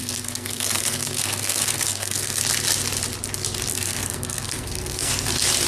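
Clear plastic wrapping crinkling and crackling steadily as it is handled and peeled from a rolled diamond painting canvas.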